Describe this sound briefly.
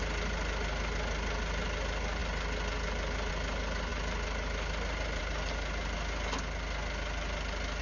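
A vehicle engine idling steadily with a low hum.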